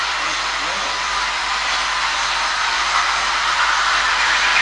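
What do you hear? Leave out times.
Track sound of a greyhound race in progress.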